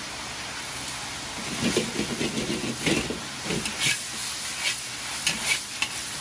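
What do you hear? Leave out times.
A metal Chinese ladle scraping and clanking against an iron wok as fried chicken and chopped scallions are stir-fried, with the food sizzling.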